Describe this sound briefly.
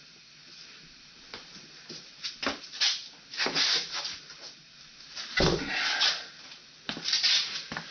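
A large R4 rubber tractor tire and wheel being manhandled onto a John Deere 3120's rear hub: irregular scuffing and rubbing of rubber with scattered knocks and clunks as the wheel is rocked and lifted into place.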